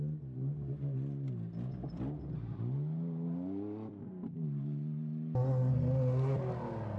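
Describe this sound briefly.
Off-road race trucks' engines revving hard as they claw through deep mud, the pitch rising and falling again and again with the throttle.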